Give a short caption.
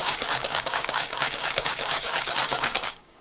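Wire whisk beating mashed potatoes in a stainless steel bowl, the wires clicking and scraping against the metal.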